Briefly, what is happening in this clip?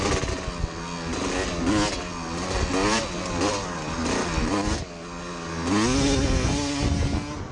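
1992 Kawasaki KX250's two-stroke single-cylinder engine under way, revving up and falling back again and again as the throttle is opened and closed on the trail.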